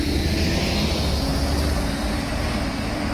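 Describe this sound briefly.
A city bus driving past on wet cobblestones: its engine running.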